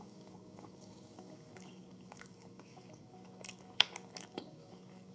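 Close-up chewing of a bite of fried chicken dunked in gravy, faint and wet, with two sharp crunches about three and a half seconds in.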